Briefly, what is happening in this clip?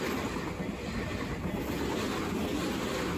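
A commuter train passing close by at speed, its wheel and rail noise loud and pulsing in a rhythm.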